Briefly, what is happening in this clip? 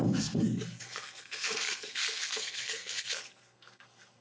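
Two handling thumps.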